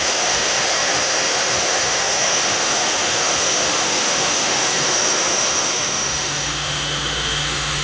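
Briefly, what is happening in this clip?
Belt grinder running with a steel knife blank pressed against its abrasive belt, throwing sparks: a steady motor hum under a rough grinding noise. The grinding changes character several times as the blade is moved across the belt.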